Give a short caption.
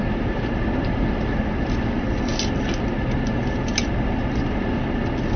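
Steady rumble of an idling car heard from inside its cabin.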